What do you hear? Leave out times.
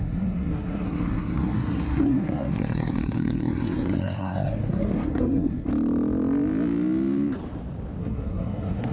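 Motocross dirt bike engine revving up and down as it is ridden, heard from onboard with wind noise on the microphone.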